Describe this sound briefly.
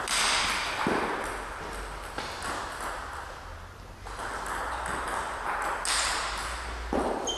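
Table tennis rallies: the ball clicking off rubber bats and bouncing on the table in quick strokes, in about four short rallies separated by pauses.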